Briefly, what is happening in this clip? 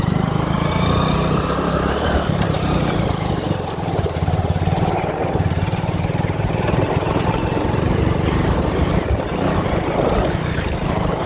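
Motorbike riding along.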